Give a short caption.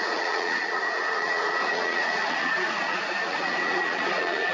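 Jet engines of a Boeing 737 MAX airliner on final approach with gear down.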